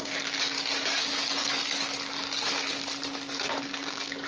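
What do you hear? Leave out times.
A glass beer mug clinking and knocking on a wooden table.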